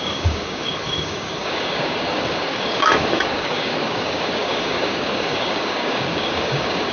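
River water flowing steadily, with a sharp crack of dry twigs a little past two and a half seconds in and a smaller crack just after.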